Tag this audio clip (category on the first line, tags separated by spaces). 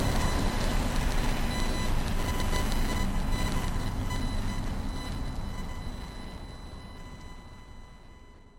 Sound effects > Vehicles
away car drive Tascam-brand Tascam-DR-05 Tascam-DR05 toyota-highlander